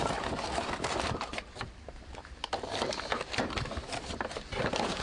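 Brown paper shopping bag being handled close up, rustling and crinkling in quick, irregular crackles.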